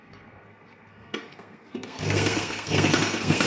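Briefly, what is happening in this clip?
Domestic sewing machine: two short clicks.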